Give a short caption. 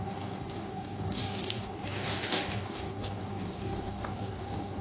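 Plastic packaging wrap crinkling and rustling in irregular bursts as it is pulled off and handled, over a steady background hum.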